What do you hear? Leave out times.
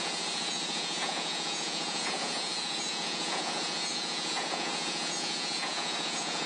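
Automatic bag spout welding machine running: a steady, continuous mechanical noise with a constant hum and no clear separate strokes.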